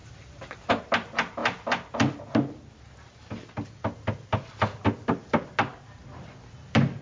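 Hammer blows on a wooden subwoofer cabinet: two quick runs of sharp knocks, about four a second with a short pause between, then three more near the end.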